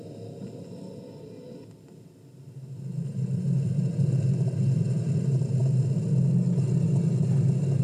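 MiniBox spirit-box app playing a low droning rumble, quiet at first, then swelling about two and a half seconds in and holding steady.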